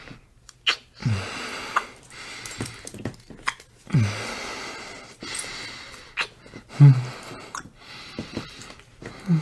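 A man breathing close to the microphone: four breathy exhales, each starting with a short low hum that falls in pitch, with soft clicks between them.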